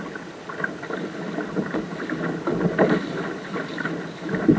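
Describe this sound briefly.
Small waves slapping and lapping against the hull of a small sailing dinghy under way, a steady rush of water with frequent irregular knocks and splashes, a few of them louder.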